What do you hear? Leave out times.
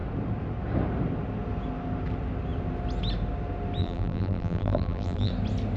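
Small birds chirping repeatedly in short high notes over a steady low hum of city traffic.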